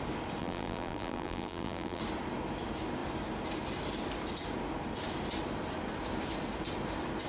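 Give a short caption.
Hand-held vegetable peeler scraping the skin off a red-skinned potato, a long run of short, irregular scraping strokes.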